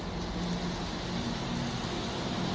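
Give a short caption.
Steady rain hiss mixed with traffic on wet streets, swelling and fading as vehicles pass.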